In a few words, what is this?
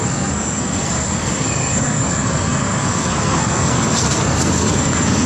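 vehicle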